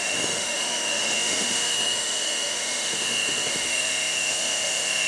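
Electric hand mixer running steadily with a high motor whine, its beaters whisking butter pieces into an egg and sugar-syrup foam to make buttercream.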